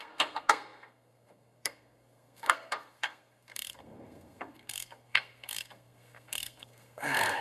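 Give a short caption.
Ratchet turning the crankshaft bolt through an 18 mm socket, its pawl clicking in short runs with metal clinks between strokes, as a stretch-fit serpentine belt is walked onto the crank pulley with an installation tool. The clicks come in clusters.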